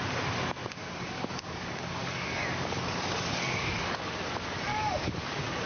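Steady rushing roar of a large burning fuel fire and foam hose streams, with a low hum underneath that stops about two-thirds of the way through.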